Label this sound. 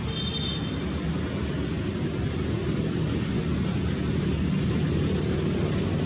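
ambient noise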